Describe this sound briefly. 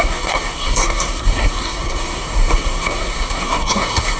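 A hunting dog snuffling and moving through scrub: scattered short rustles and clicks over a low rumble.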